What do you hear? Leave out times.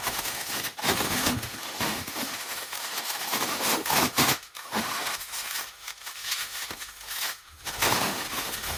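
Scotch Cushion Lock die-cut kraft-paper wrap crackling and rustling as it is pulled off the roll by hand and bunched up. The crackle comes in uneven stretches.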